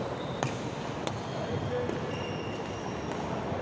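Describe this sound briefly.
Badminton rally on a wooden sports-hall court.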